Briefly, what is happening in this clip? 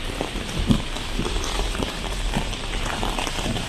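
Heavy rain falling, with a steady hiss and many close drops ticking on nearby surfaces.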